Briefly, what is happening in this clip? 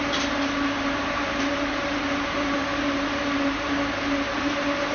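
Steady machine hum with a held low tone, like a fan or cooling unit running.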